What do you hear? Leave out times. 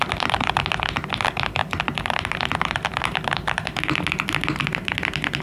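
Fast continuous typing on several custom mechanical keyboards with lubed switches, heard one after another, so the tone of the keystrokes shifts several times. The keystrokes make dense, overlapping clacks.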